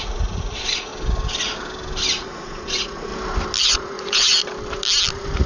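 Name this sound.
fly line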